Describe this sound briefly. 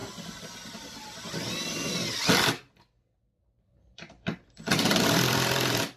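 Cordless impact driver sinking a lag bolt into chipboard.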